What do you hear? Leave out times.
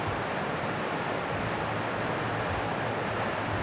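Heavy rain falling on a metal roof: a steady, even hiss.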